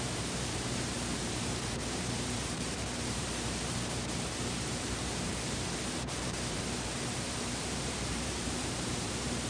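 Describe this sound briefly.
Steady hiss of VHS tape playback with no programme sound on the track, a faint low mains hum under it.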